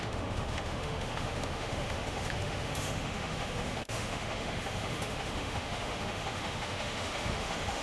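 1964 Chevrolet C-10 pickup's engine idling steadily. The sound cuts out for an instant about four seconds in.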